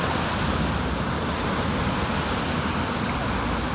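Two low-flying military helicopters, a Black Hawk and a tandem-rotor Chinook, running with a steady low rotor rumble, mixed with surf breaking and wind noise.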